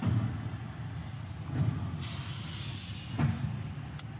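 Pickup truck's engine running with a low steady rumble, heard from inside the cab, with a hiss added from about two seconds in.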